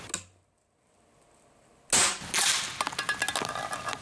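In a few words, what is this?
air rifle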